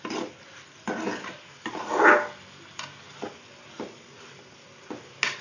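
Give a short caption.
Metal spatula scraping and knocking against a metal kadai, stirring coriander leaves sautéing with onion and garlic in oil, over a faint steady sizzle.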